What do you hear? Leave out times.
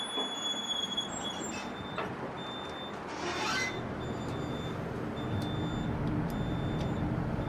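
Otis hydraulic elevator in a parking garage arriving and opening its doors.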